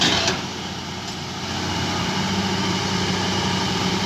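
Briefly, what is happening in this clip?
Komatsu PC200 hydraulic excavator's diesel engine running steadily under load as the machine crawls up the ramp onto a lowbed trailer.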